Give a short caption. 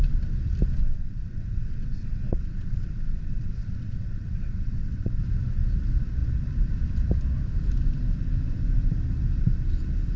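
Train running, heard from inside the carriage.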